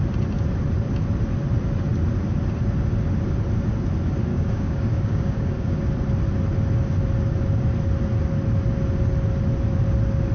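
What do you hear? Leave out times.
Steady in-flight cabin noise of a Boeing 787-9 airliner: an even low rumble with a constant hum running through it.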